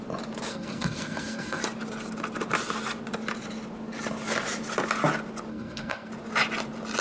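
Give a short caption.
Cardboard filter packaging being handled and pulled apart.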